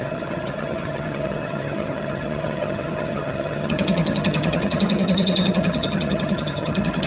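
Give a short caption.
Servo-motor mini-lathe running steadily.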